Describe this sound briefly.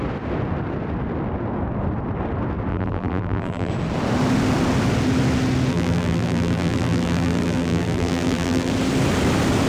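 Wind rushing over the microphone in flight.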